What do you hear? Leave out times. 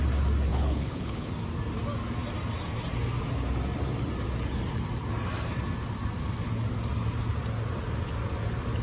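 Steady low hum of fire apparatus engines idling along the road.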